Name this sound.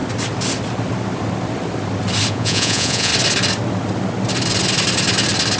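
charcoal drawing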